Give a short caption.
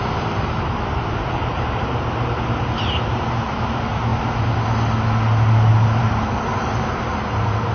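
Small three-bladed wind turbine spinning in high wind: a low hum that drifts up and down in pitch, under a steady rush of wind across the microphone.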